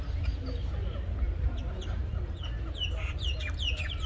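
Birds calling: many short, falling chirps that come thickest from about three seconds in, over a steady low rumble.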